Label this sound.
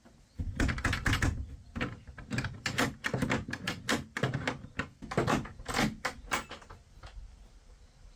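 knocks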